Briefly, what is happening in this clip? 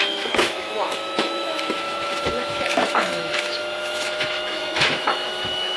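Cricket bowling machine humming steadily, its pitch creeping slightly upward.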